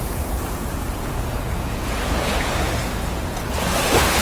Jay St, Brooklyn, NY, USA - East River waves
The sound of waves, East River, Brooklyn.